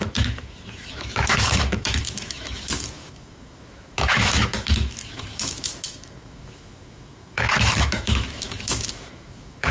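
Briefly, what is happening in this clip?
Glass marbles sent one at a time down a cardboard marble run. Each rolls with a rattling rumble through the track and loop.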